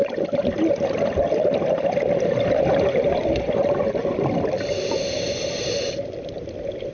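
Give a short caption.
Scuba regulator breathing underwater.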